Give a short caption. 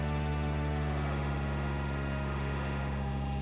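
Ted Williams 7.5 hp air-cooled outboard motor running at a steady high throttle, under load pushing a 12 ft jon boat.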